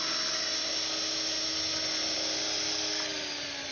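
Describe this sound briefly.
Align 500 electric RC helicopter flying low.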